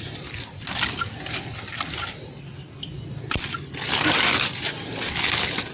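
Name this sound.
pruning shears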